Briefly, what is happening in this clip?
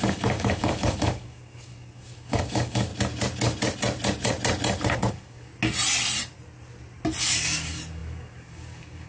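Knife chopping on a wooden cutting board: scattered single cuts.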